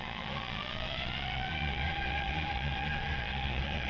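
Jet airliner's engines spooling up: a whine rises in pitch over the first two seconds and then holds, over a low rumble that keeps growing louder.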